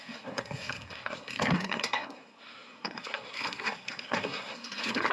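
A mountain bike clattering over loose volcanic rock: scattered knocks and rattles from tyres, chain and frame. A heavier knock comes about two seconds in, and the clatter builds again near the end.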